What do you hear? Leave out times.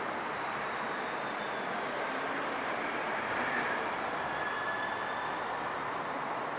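Steady urban traffic noise with vehicles passing.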